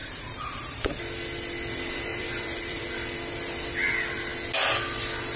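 A crow caws once, short and harsh, about three-quarters of the way through, over a faint steady hum; a small click sounds about a second in.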